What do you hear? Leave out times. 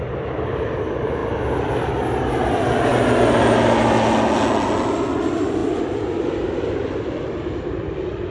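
A jet on landing approach flies past.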